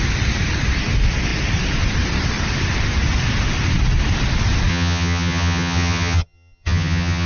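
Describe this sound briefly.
Steady rushing of water from a waterfall and a fast mountain river.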